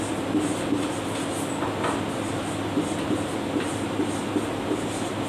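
Marker pen writing on a whiteboard: faint, irregular short strokes and taps as letters are written.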